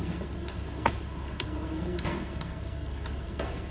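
Steady low electrical hum of a courtroom microphone feed, with about eight faint, irregular clicks and ticks, such as paper or small movements near the microphones.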